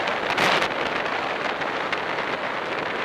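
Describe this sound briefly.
Wind rushing over the microphone of a camera on a road bicycle racing at speed. The rush is steady.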